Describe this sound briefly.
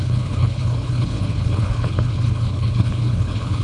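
John Deere 952 combine harvester running steadily as it cuts grain, a low, even drone.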